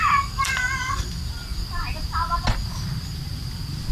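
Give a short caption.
Long-handled hoe chopping and scraping into packed soil.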